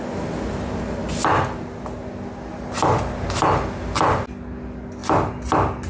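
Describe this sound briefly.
Cleaver cutting shallots on a bamboo cutting board: about a dozen sharp knocks of the blade on the wood in uneven runs.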